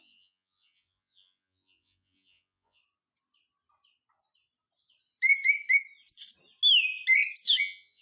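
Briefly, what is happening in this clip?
Chestnut-capped thrush (anis kembang) singing in four loud bursts of rapid, varied high whistled notes.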